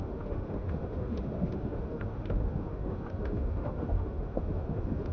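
Underwater ambience: a steady low rumble, with faint scattered clicks above it.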